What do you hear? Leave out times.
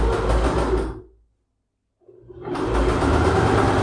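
Electric domestic sewing machine stitching a seam through layered fabric, running in three spells.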